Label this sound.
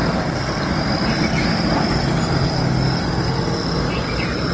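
insects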